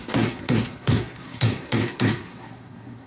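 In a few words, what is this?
hammer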